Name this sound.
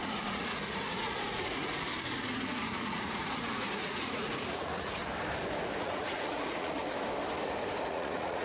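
steam train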